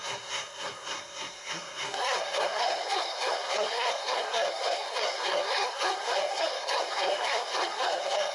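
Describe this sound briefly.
Steam locomotive exhaust chuffs from a LokSound 5 DCC sound decoder with a Merchant Navy sound file, played through small model-railway speakers.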